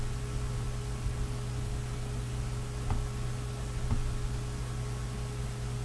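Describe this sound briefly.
A steady background hum and hiss. A few faint small clicks come through as tiny screws are turned with a screwdriver into a model car's metal door frame.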